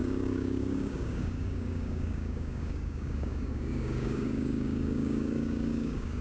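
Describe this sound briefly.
Honda CRF1000L Africa Twin's parallel-twin engine running on the move, heard from the rider's position.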